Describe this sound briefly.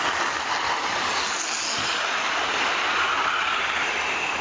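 00 gauge model trains running on track laid on carpet.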